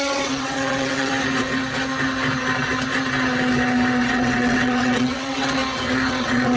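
Handheld immersion blender puréeing a pot of boiled leek soup, its motor running steadily and then switched off near the end.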